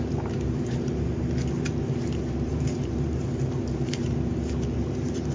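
A steady low hum, with faint scattered clicks as a knife slices surimi sticks into rounds held in the hand.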